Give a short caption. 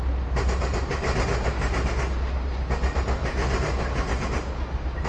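Diesel locomotives rumbling past.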